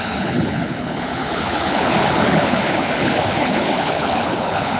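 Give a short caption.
Sea surf: a wave breaking and washing up the beach.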